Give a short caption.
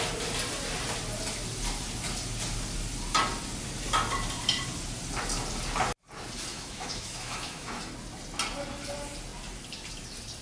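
Steel ladle scraping and clinking against a kadai as fried chicken pieces are scooped out, over a faint sizzle.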